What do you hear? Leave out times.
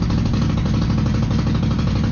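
Can-Am Renegade 1000's Rotax V-twin engine running steadily through a newly fitted RJWC aftermarket exhaust, with a deep, really bassy note. The bass booms around the inside of the garage.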